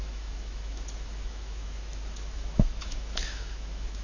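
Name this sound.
computer mouse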